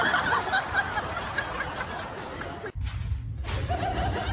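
People laughing, several voices overlapping for about three seconds, cut off abruptly. A steady low hum follows.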